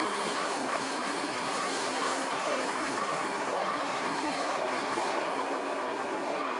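MTR Tsuen Wan Line M-Train in motion, heard from on board: a steady, loud rumble of wheels on track and running gear.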